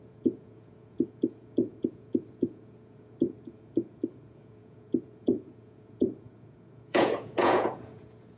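Stylus tip tapping and knocking against an interactive whiteboard while a chemical structure is hand-written: about fifteen short, irregular taps, followed near the end by two louder, longer brushing sounds.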